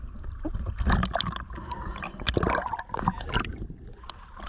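Choppy seawater slapping, splashing and gurgling against a camera held at the surface, irregular and bumpy, as waves wash over it and it dips to the waterline; a low rumble runs underneath.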